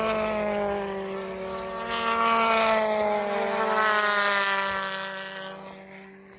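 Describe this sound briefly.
BTCC touring cars' turbocharged engines passing at speed one after another, each note falling in pitch as the car goes by.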